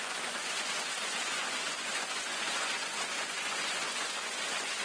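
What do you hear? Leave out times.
Hailstorm: hailstones and rain pelting the ground and nearby surfaces in a loud, steady, dense rush of countless small impacts.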